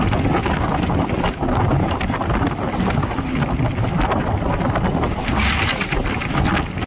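Wind rushing over the microphone and road noise from a vehicle moving at highway speed, a steady loud rush that drops out briefly near the end.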